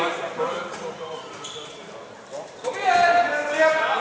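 Voices calling and shouting at a handball game, with a few short knocks of a handball bouncing on the court. A loud, held shout comes about three seconds in.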